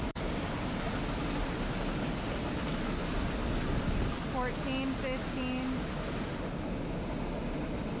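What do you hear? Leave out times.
Steady rush of whitewater pouring over a spillway, loud and unchanging.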